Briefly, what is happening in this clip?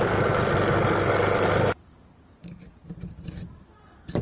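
Bench grinder running steadily with the knurled steel chuck of an old hand drill held against its polishing wheel.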